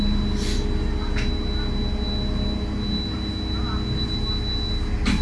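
Inside a city bus: a steady low rumble with a thin, high-pitched whine, a lower hum that fades out about halfway through, and three short clicks or knocks.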